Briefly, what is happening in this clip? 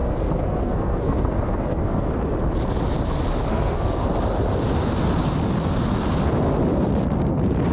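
Strong wind blowing across the microphone, a steady low noise that does not let up.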